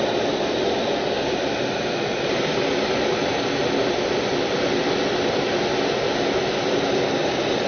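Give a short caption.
Steady jet-engine and airflow roar heard from inside a fighter jet's cockpit in flight, an even drone with a hiss above it.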